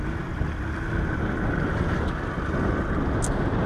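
Motorboat under way: the Mercury outboard runs steadily with wind buffeting the microphone and the wake rushing behind. It grows a little louder near the end.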